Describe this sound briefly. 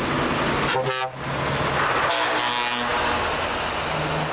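Heavy trucks driving past one after another at close range, their diesel engines and tyres running steadily, with truck horns sounding briefly now and then.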